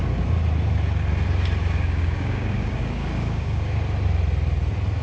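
Scooter engine running at low speed while riding along a street, with a steady low rumble.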